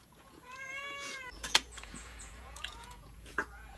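A cat meowing: a long, arching meow about a second in and a shorter one near the end, with a few sharp clicks between them, the loudest about halfway through.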